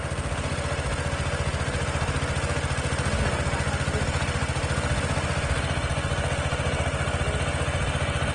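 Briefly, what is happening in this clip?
Small engine driving a water pump, running steadily, draining the pond.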